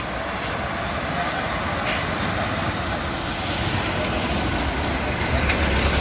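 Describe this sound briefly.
A car passing close by on the road.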